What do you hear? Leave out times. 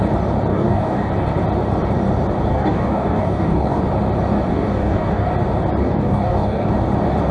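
Steady engine and airflow noise inside the cockpit of a single-engine light airplane gliding with the engine throttled back to idle for a power-off landing.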